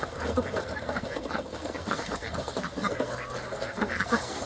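Several domestic ducks quacking: many short quacks in quick, overlapping succession.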